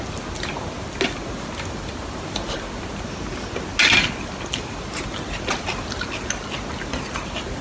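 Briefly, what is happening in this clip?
Mukbang-style eating: faint chewing, with fingers and a spoon working rice and rajma curry on steel plates. Scattered small clicks run throughout.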